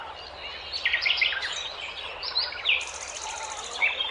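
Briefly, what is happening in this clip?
Many birds chirping and calling over one another in a busy chorus of short trills and whistles.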